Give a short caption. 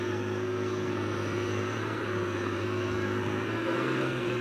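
Heavy diesel truck engine working hard as it pulls a full load of logs uphill, a steady low drone that grows louder as the truck comes closer.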